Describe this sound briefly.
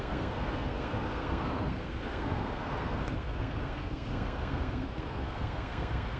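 Steady wind buffeting the microphone of a GoPro Hero 10 action camera moving at about 14 mph, a loud rushing noise heavy in the low end.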